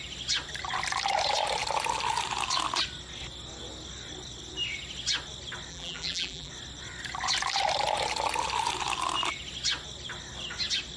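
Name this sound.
cement pouring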